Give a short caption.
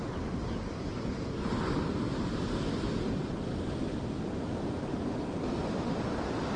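Ocean surf washing onto a beach, a steady dense wash of noise, with wind blowing across the microphone.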